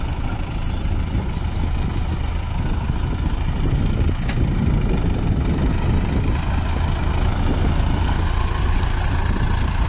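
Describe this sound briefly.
Mahindra Arjun Novo 605 DI-i tractor's four-cylinder diesel engine running steadily as the tractor drives through flooded paddy mud.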